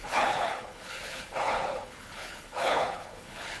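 A man's faint, forceful exhalations, three of them about a second apart, in time with the effort of twisting a dumbbell side to side in a Russian twist.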